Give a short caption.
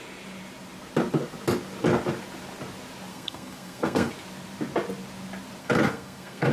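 Hard plastic LEGO parts clicking and knocking as the separate floor and roof modules of a LEGO building are handled, set down on each other and pressed together: a couple of dozen sharp, irregular clicks.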